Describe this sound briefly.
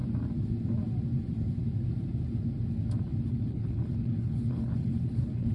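Steady low rumble of airliner cabin noise, engines and airflow together, heard inside a Boeing 777-300ER on its descent, with a constant low hum.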